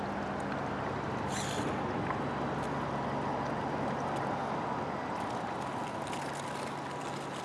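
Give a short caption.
Shallow meltwater stream running, with the thin steady whine of a radio-controlled crawler's electric motor and gears as the truck drives through the water and up the snowy bank. A few short, sharp clicks come from the tyres and chassis on rock.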